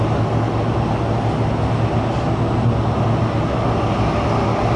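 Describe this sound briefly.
Kawasaki-CRRC Sifang CT251 metro train running between stations, heard from inside the car: steady rumble and wheel-on-rail noise with a low hum that swells in places. The train's wheels have flat spots, which the rider calls "earthquake" flat wheels.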